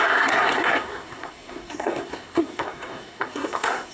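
Plastic See 'n Say toy being handled, its pointer turned by hand with a run of small, irregular plastic clicks. The toy's recorded playback trails off in the first second.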